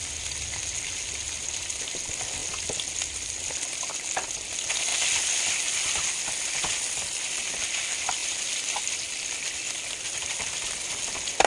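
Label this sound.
frying bacon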